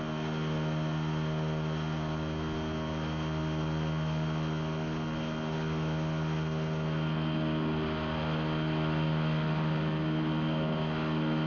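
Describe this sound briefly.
Quicksilver ultralight's engine and propeller running steadily in cruising flight, a constant loud drone.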